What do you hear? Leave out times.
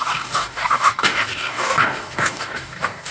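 A rubber bicycle tyre being worked around a spoked steel rim by hand, scraping and rubbing with small clicks.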